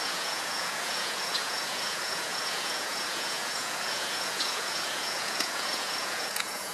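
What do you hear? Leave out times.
Insect chirping, cricket-like: a steady run of evenly spaced high chirps over a constant outdoor hiss. A few faint sharp clicks come through.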